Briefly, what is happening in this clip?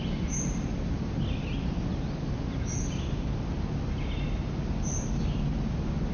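Small wild birds calling.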